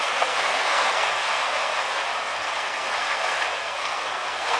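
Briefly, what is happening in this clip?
Surf washing over lava rocks along the shore, a steady rushing hiss that eases and swells slightly.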